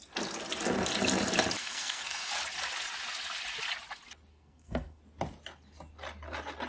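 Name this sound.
pouring water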